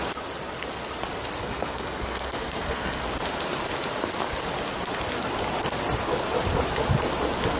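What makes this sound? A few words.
red deer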